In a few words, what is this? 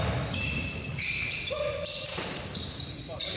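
basketball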